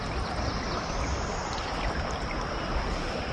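Shallow creek water running steadily over a gravel riffle, with a short swish near the end.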